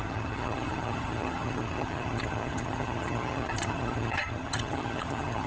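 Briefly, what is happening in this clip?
Soft wet mouth sounds and scattered small clicks of someone eating mango slices dipped in shrimp paste, over a steady background hum.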